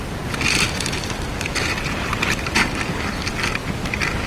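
Low wind rumble on the microphone, with a few short rustling sounds about a second apart.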